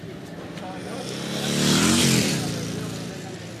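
A motor vehicle passing by: its engine noise swells to a peak about two seconds in, its note rising and then falling in pitch, and then fades away.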